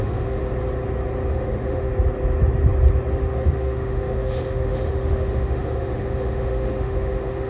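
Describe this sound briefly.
Lasko CT32791 ceramic tower space heater running.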